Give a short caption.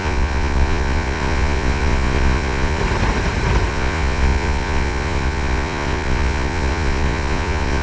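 Triple-engine jet boat under way: the steady drone of its three Cummins marine diesels driving Hamilton water-jet pumps, mixed with rushing water and wind on the microphone.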